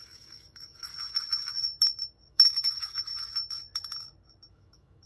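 Small porcelain Hummel hand bell shaken by its handle: a high, clear ringing of rapid clapper strikes in three bouts, fading out a little more than three and a half seconds in.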